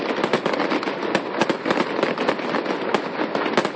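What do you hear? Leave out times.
Aerial fireworks going off in a dense barrage.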